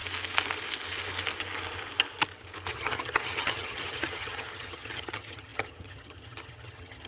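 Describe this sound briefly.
Bicycle tyres crackling over gravel and wet, muddy track, with frequent small clicks and knocks from the ride and a steady low hum underneath.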